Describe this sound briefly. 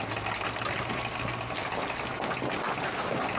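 Hot, freshly baked baklava sizzling in its metal tray.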